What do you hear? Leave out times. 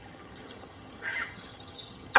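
Woodland birds: small songbirds singing high trills and chirps throughout.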